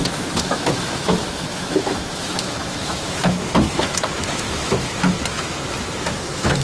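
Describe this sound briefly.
Large hailstones striking a car's body and glass from inside the cabin.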